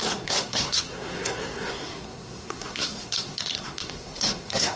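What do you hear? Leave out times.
A small 3D-printed PLA inlay being rubbed by hand on a sanding disc to round off its corners.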